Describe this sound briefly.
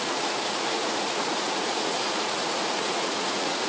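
Heavy rain pouring down steadily, with runoff streaming off the edge of a shop awning.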